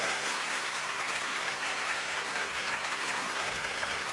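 Theatre audience applauding, a dense, steady clapping that holds its level.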